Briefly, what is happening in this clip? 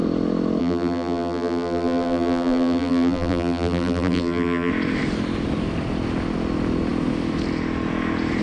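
Yamaha WR250R's 250 cc single-cylinder four-stroke engine running under way.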